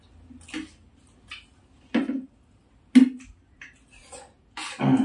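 People eating with spoons from plates: a scatter of short mouth and cutlery sounds such as lip smacks, chewing and spoon clicks. About half a dozen separate sounds, the sharpest a click a little past three seconds in.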